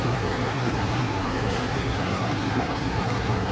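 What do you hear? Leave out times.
Steady drone of a stern trawler's engine and deck machinery, with a constant low hum and sea water churning at the stern as the trawl net is hauled in.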